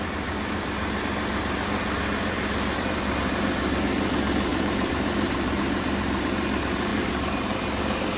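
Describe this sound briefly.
2008 Mercedes-Benz MBE 926 inline-six diesel engine idling steadily, with an even low pulsing beat.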